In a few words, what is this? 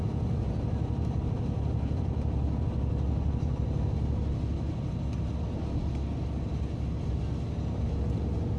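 bus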